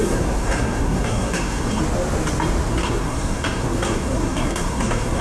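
Metal spatulas clacking and scraping on a hot steel teppanyaki griddle as vegetables are tossed: irregular sharp clacks, roughly two a second, over a steady sizzle.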